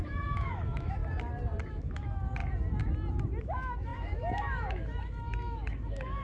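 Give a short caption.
A single sharp crack of a softball bat hitting the ball.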